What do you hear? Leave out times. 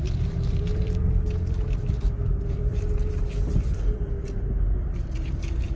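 Pickup truck engine pulling slowly in four-wheel-drive low range, heard from inside the cab: a steady low rumble with a whine whose pitch drifts up and down a little. Faint ticks and crackles of the tyres rolling over gravel run through it.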